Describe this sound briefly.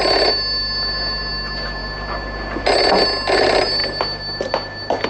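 Wall-mounted telephone ringing in a double-ring pattern.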